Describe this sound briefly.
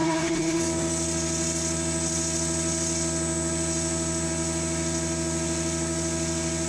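Holzmann HOB 400V motor and its faulty gearbox running with a steady whine of several tones.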